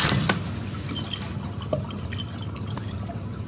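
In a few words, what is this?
beer bottle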